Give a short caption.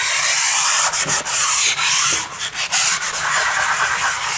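Hand sanding of dried smoothing filler (skim coat) on a plastered wall with a P150 foam-backed abrasive pad: scratchy back-and-forth strokes with a few brief breaks.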